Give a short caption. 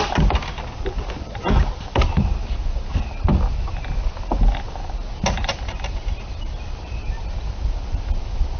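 A hooked bass being fought and landed at the side of a fishing boat: water splashing.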